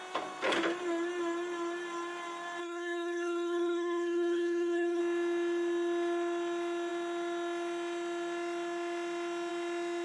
scissor lifts machines up down hydraulic movements2
recorded with Sony PCM-D50, Tascam DAP1 DAT with AT835 stereo mic, or Zoom H2
lifts, movements, hydraulic, down, scissor, machines, up